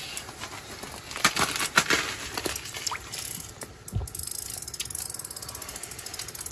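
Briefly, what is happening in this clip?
Fishing reel being cranked to bring a burbot up through an ice hole, its gears making a faint, fast run of clicks with a few louder ticks.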